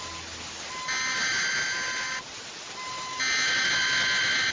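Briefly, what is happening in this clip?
Emergency alert system tones over a steady hiss of distorted FM radio static.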